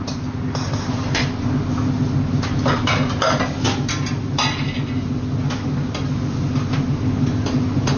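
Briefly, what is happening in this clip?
Steady low drone of a busy restaurant kitchen.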